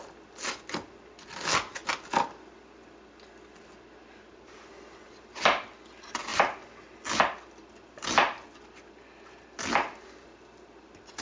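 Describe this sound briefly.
Chef's knife dicing an onion on a plastic cutting board.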